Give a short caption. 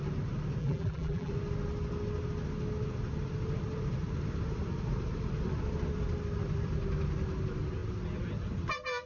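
KSRTC Sarige bus's diesel engine running under load on a steep hairpin road, heard from inside the bus.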